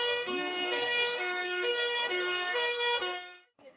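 Fire engine's two-tone siren, switching between a low and a high note about every half second, with a fainter wailing tone underneath. It cuts off shortly before the end.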